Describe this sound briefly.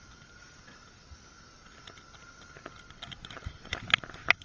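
Sharp clicks and clacks from a camera strapped to a moving dog's collar.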